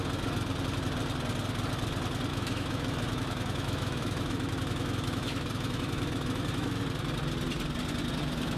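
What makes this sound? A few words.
lawn mower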